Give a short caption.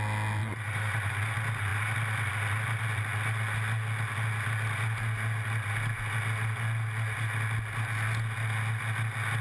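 Small two-stroke engine of a radio-controlled off-road car, heard from a camera mounted on the car. It runs steadily with bursts of throttle.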